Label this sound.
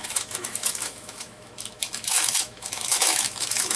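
plastic bag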